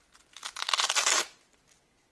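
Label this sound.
velcro strap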